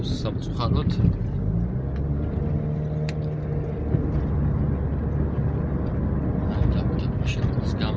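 Car driving, heard from inside the cabin: a steady low hum of engine and road noise.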